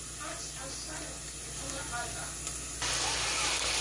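Seasoned raw shrimp sizzling in a hot pot of onions and peppers: a steady frying hiss that starts suddenly about three seconds in.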